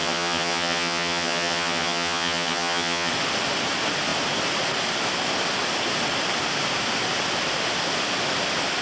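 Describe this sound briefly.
Steady rush of running water from a stream and waterfall.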